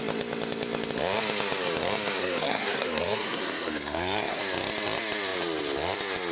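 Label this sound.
earth auger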